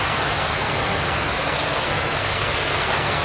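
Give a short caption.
Sea surf washing on a rocky shore.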